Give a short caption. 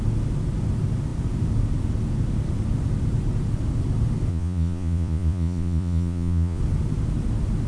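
Steady low rumble with a constant hum.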